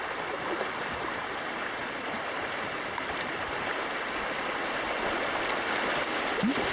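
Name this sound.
river rapids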